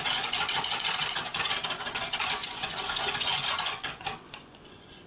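Wire balloon whisk rattling and scraping fast against a stainless steel bowl while whisking a thick mustard and honey vinaigrette. The whisking stops about four seconds in, followed by a couple of single taps.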